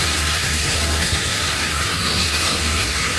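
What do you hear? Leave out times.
Oral-B oscillating-rotating electric toothbrush running during tooth brushing: a steady motor buzz with the bristles scrubbing against the teeth and a low hum that pulses unevenly.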